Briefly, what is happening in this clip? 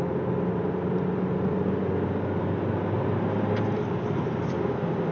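Skoda Superb being driven, heard from inside the cabin: a steady low engine hum with tyre and road noise.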